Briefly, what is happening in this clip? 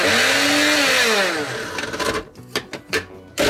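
Countertop blender motor running on chunks of raw vegetables, its pitch swooping up and down as the blade load changes.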